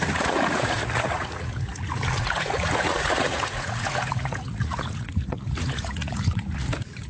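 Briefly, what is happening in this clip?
Water splashing and sloshing as a keep net crowded with live carp is lifted and worked at the surface, the fish thrashing and water streaming through the mesh.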